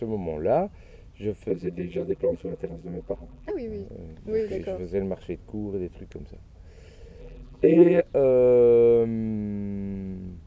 Court-St.-Étienne, Belgique - Hydrangeas cultivator
Thierry de Ryckel speaks about his passion and work. He's an Hydrangeas cultivator. His plant nursery has 30.0000 hydrangeas and hemerocalles.
Court-St.-Étienne, Belgium